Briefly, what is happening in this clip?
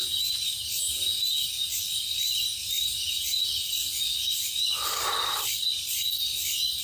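A steady, high-pitched chorus of night insects chirring, with a fast pulsing texture.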